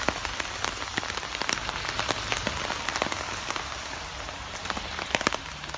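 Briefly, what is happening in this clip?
Moderate rain falling steadily, with many separate drop hits on nearby surfaces.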